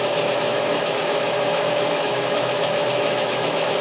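WEISAN CJM360 bench metal lathe, its motor driven by a frequency converter, running steadily with the spindle turning at about 440 rpm. It is an even mechanical hum with a constant whining tone over it.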